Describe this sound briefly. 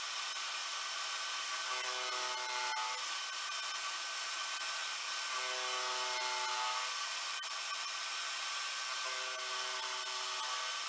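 A few light clicks.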